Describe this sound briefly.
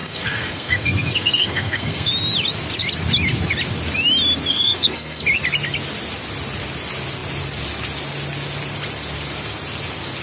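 Oriental magpie-robin singing in spells of quick, varied whistled notes that rise and fall, with pauses between the spells. Under it is a steady rushing hiss with a low rumble.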